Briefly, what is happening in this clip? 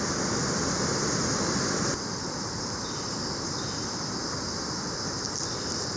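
Steady rainforest insect chorus, a high shrill hiss over a low background rumble.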